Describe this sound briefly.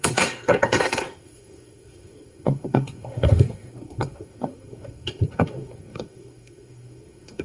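Hand-handling noise from a Rivet King RK-50SP rivnut tool: scattered clicks and knocks of metal parts.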